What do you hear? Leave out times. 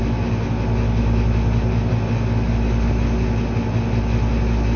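Steady low mechanical hum, as from a motor or fan running.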